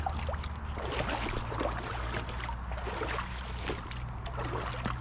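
Boots wading through shallow creek water, with irregular small splashes and sloshes over the steady flow of the creek.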